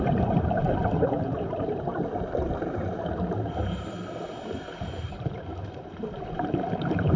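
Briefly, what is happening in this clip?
Underwater sound of scuba divers breathing through their regulators.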